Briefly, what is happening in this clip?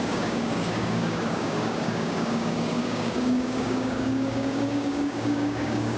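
Tobu 10030-series electric train pulling away and accelerating past the platform. Its traction motors and gears give a whine that climbs slowly in pitch as it gathers speed, over the rumble of the rolling cars.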